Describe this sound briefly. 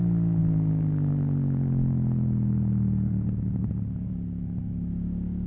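KTM 790 Duke's parallel-twin engine through an Akrapovic exhaust, ridden hard.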